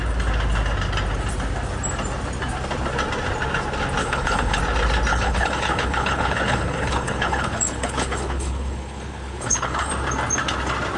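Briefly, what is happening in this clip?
Heavy construction machine's diesel engine running loud and steady.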